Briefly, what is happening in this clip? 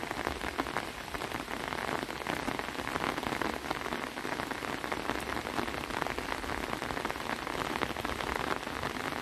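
Steady rain, a dense hiss of falling water with many separate drop hits.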